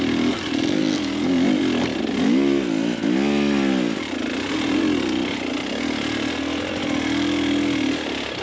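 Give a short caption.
KTM 300 XC-W two-stroke dirt bike engine under riding load.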